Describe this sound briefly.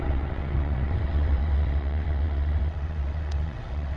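Trains at a station.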